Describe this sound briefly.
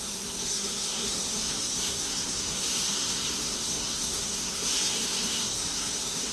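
Belt grinder running steadily.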